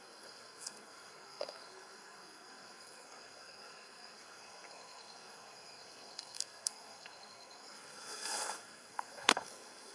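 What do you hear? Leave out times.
Knife cutting green onion stalks on a wooden chopping board.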